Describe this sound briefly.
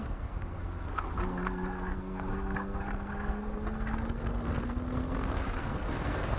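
BMW E36 M3 straight-six engine heard from inside the cabin on an autocross run.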